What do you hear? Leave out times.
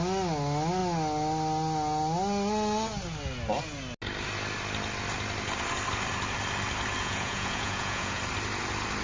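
Two-stroke gas chainsaw cutting through a log at full throttle.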